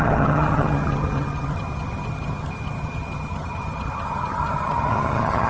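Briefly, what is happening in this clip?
Traffic passing on the highway beside a parked car.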